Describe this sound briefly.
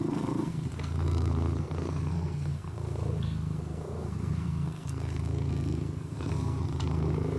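Orange longhaired kitten purring steadily in slow swells, with small licking clicks as it washes its paw.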